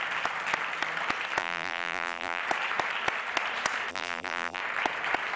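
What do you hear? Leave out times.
Small audience applauding steadily, with many individual sharp claps standing out.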